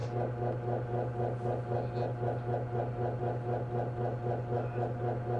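Dark ambient drone: a steady low hum under layered tones that throb evenly about three times a second.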